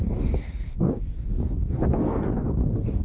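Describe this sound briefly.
Wind rumbling on the camera microphone, with a walker's heavy, out-of-breath breathing from a steep uphill climb.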